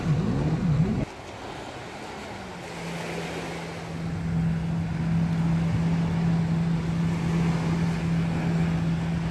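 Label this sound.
tractor engine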